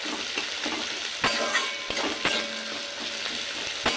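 Sliced onions sizzling in hot oil in an aluminium kadai, being browned. A metal spatula stirs them, scraping and clicking sharply against the pan about five times.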